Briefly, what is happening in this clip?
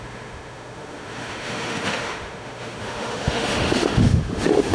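A hard-boot alpine snowboard's edge carving and scraping over firm snow as a racer turns close past.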